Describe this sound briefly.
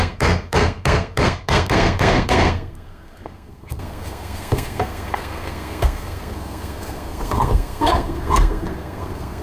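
Wood chisel struck by rapid hammer blows, chopping a slot into a softwood block: a few strikes.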